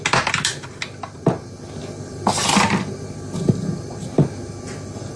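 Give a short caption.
Irregular clicks and crackles of a thin clear plastic blister tray being squeezed and flexed by hand as two large electrolytic capacitors are popped out of it, with a few sharp single taps.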